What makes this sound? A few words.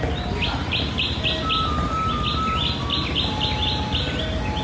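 bird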